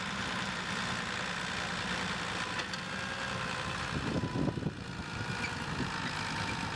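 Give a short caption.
Ford 7840 tractor's six-cylinder turbo diesel engine running steadily while pulling a plough through stubble.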